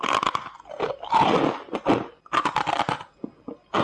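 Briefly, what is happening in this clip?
Bites and chewing of hard freezer-frost chunks, giving squeaky crunches.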